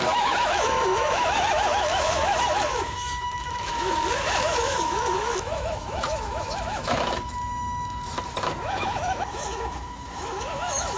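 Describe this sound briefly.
RC crawler's brushed 540-size electric motor and speed control whining, a steady high whine with a wavering pitch that rises and falls as the throttle changes, and a few knocks as it climbs over rocks.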